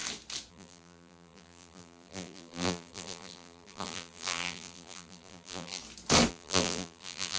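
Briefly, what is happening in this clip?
Hand shears cutting through packing tape and cardboard on a heavily taped box: irregular snips, clicks and crinkling of tape.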